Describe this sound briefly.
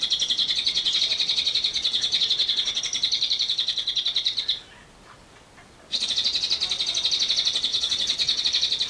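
Lovebird's 'ngekek panjang': a long, unbroken run of rapid, high, fast-repeated chattering notes.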